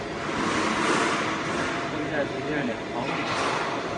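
Steady workshop background noise with faint, indistinct voices in the distance and two brief swells of hiss.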